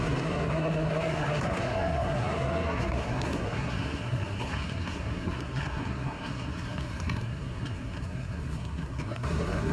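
Speedboat outboard engines running at speed, the engine note dropping in pitch about three and a half seconds in as the boat throttles back, leaving a steady hiss of water and wind. Just before the end another boat's outboard starts to be heard close by.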